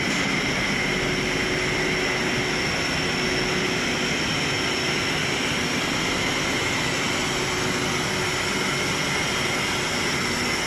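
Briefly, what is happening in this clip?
Steady running noise of a PVC pipe extrusion line, motors, pumps and fans together, with steady high whines over a broad hum.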